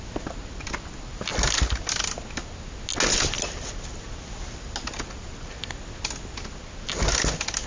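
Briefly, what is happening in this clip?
Short, scattered crunches and rustles in dry grass and brush.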